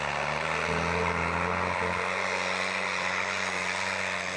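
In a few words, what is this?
tractor engine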